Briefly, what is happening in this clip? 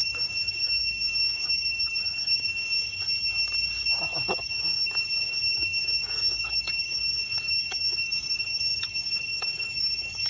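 Insects calling in a steady, high-pitched drone that does not break, with a few faint short noises underneath.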